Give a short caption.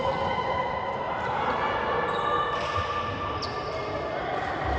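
A volleyball bouncing with a few sharp knocks on a wooden sports-hall floor. It rings in the large, echoing hall over a continuous murmur of players moving about.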